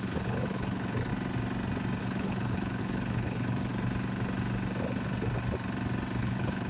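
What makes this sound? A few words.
boat engine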